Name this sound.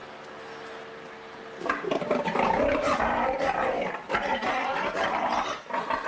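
pig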